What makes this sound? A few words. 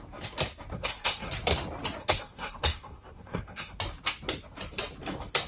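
terrarium decor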